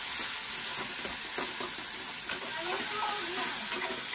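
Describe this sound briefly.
Chopped tomatoes and onions sizzling in a steel kadhai over a gas flame while a steel spatula stirs and scrapes them, clinking sharply against the pan now and then.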